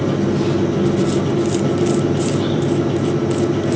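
Silicone pastry brush swishing over thin filo pastry on parchment paper, short strokes about three a second starting about half a second in, over a steady background hum.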